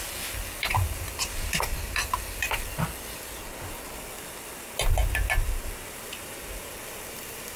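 Cooking utensil clicking and scraping against a camping frying pan as frying food is stirred, over a faint steady sizzle. The clicks come in two clusters, from about a second in to three seconds, and again around five seconds.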